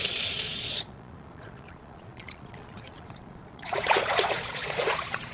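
Swimming-pool water splashing and sloshing. A loud hissing burst lasts about a second and stops suddenly, then faint drips and ticks, then choppy splashing from about four seconds in.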